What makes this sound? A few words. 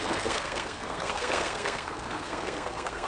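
water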